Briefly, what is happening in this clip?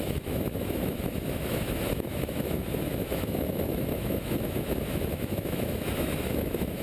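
Suzuki GS500's air-cooled parallel-twin engine running steadily as the motorcycle rides along at road speed, mixed with a heavy, steady rush of wind on the bike-mounted camera's microphone.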